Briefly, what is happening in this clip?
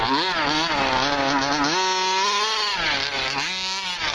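Two-stroke petrol engine of a large-scale RC buggy, revving up and down over and over as it accelerates and slows around the track. The pitch rises and falls many times, with no break in the sound.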